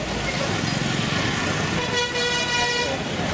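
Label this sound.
street traffic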